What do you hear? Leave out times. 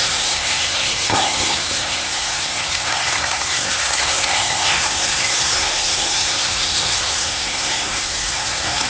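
Soaked, drained long-grain rice sizzling in hot ghee in a stainless steel kadhai, stirred with a wooden spatula that lightly scrapes the pan.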